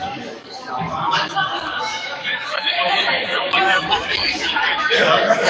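Indistinct chatter of several people talking in a large gymnasium, growing louder near the end.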